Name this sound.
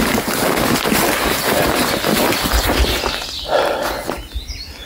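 footsteps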